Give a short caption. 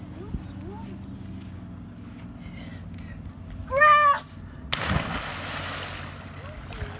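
A child's short, loud high shout.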